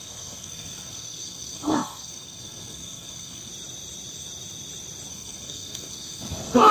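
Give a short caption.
Men's short, loud yelled shouts.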